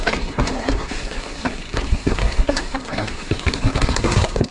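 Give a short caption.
Mountain bike descending a rough trail: tyres running over dirt and rock while the chain and frame rattle over the bumps, many quick knocks over a constant low rumble.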